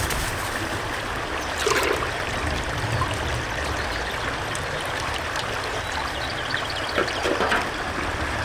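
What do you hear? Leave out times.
Shallow river running over a fast current, a steady rush of flowing water.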